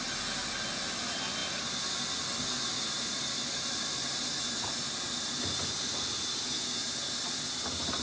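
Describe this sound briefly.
Band saw running steadily, its blade giving a high hiss and whine as it rips a plank lengthwise, with a few light knocks of wood being handled.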